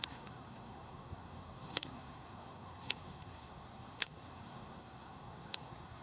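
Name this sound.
wood sanding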